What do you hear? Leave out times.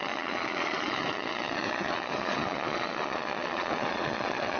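Truck-mounted rotary snow blower at work: the truck's engine and the spinning blower run together in a steady drone. Its pitch sags and recovers a few times.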